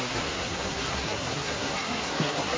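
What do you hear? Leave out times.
Birds chirping with short, quick call notes over a steady low hum.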